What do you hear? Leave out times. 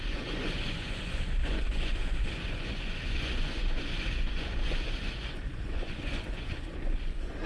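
Wind buffeting a helmet-mounted camera's microphone during a fast run down packed snow, with a low rumble under a steady hiss of edges scraping the groomed surface; the rush swells and eases from turn to turn.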